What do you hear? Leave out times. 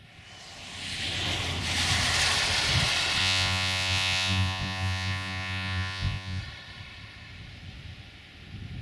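A road vehicle passing close by on a wet road.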